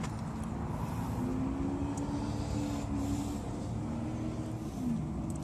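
Steady low rumble of motor vehicles outside, with a faint engine hum that swells and fades in the middle and a couple of light clicks.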